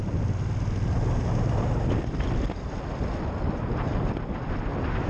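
Motorcycle riding along, with wind buffeting the microphone over the engine's low drone. The drone eases a little about two seconds in.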